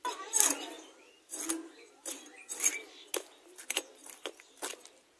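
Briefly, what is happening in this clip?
Fish being scaled against the upright blade of a boti.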